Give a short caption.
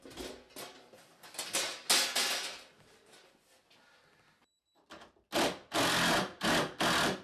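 Cordless drill run in repeated short bursts, with knocks and thumps of wood and tools being handled.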